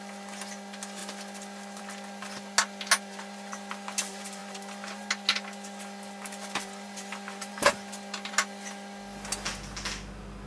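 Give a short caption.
Irregular metallic clinks and knocks as wheels and their axles are fitted onto a metal tube frame.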